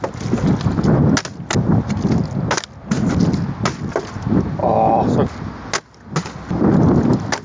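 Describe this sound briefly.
Gusts of wind buffeting the microphone, with dozens of irregular sharp clicks and knocks.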